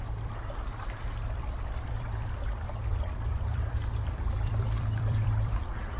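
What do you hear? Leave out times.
Shallow rocky river flowing and trickling steadily, with a constant low rumble underneath.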